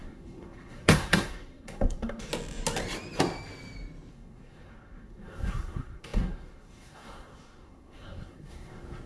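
A loud bang about a second in, then a run of knocks and clatter with a short squeak, and two dull thumps a little past the middle, over a steady low hum in a small room.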